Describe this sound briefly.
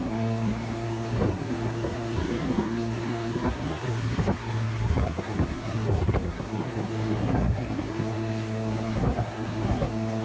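Small motor vehicle engines running: first a steady engine hum with a clear pitch and repeated knocks.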